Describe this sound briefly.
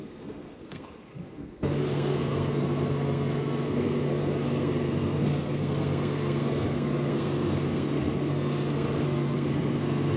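Offshore 25 motorboat's engine running steadily under way, with wind and water noise.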